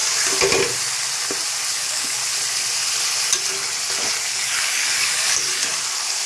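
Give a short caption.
Mutton frying in oily spiced masala paste in a pan, a steady sizzle, while it is stirred with a spatula that knocks and scrapes against the pan now and then.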